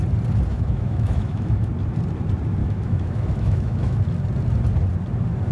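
Steady low rumble of engine and road noise inside a moving passenger van.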